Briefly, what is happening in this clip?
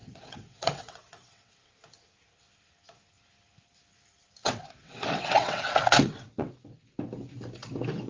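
Irregular metal clinks, clanks and knocks as an aluminium sinker mould is handled: a T-handle key is worked in its screws, the mould is set under a lead-melting pot and put down on a wooden table. Bursts of handling noise come with quiet gaps between them.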